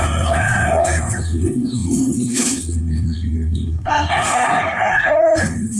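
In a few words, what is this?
rooster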